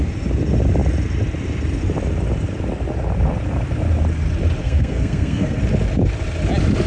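Golf cart riding along: a steady low rumble with loose rattles, and a sharp knock about six seconds in.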